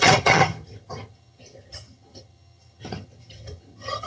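A few sharp metal clanks of cookware at the start, then quiet, then a metal ladle scraping and stirring cooked dal inside the opened pressure cooker near the end.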